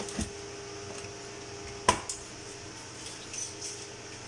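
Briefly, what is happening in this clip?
A few knocks and light clatter of objects being handled and set down on a workbench, over a steady low hum.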